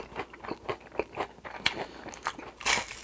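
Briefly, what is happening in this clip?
Close-miked crunching and chewing of a crispy breaded pork cutlet, many quick crisp crunches in a row.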